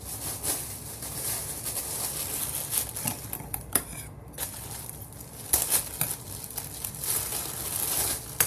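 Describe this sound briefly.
Clear plastic packaging bag crinkling and rustling as it is handled and an item is pulled out of it.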